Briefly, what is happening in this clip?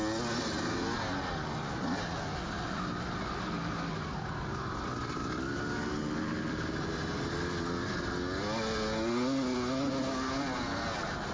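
Motocross motorcycle engines revving.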